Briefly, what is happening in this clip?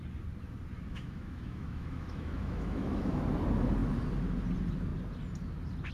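A steady low engine hum, with two passing vehicles swelling up and fading.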